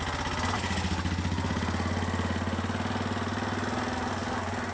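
Tuk-tuk (auto-rickshaw) engine running as the three-wheeler passes close by and drives off; its note drops a little about half a second in as it goes past, then slowly fades as it pulls away.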